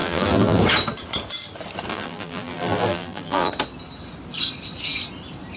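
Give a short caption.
Metal hand tools clicking and clinking as a wrench turns the forcing screw of a clutch installer tool, pressing the AC compressor's clutch hub onto its shaft while a spanner-type holding tool keeps the hub still. The clicks come irregularly.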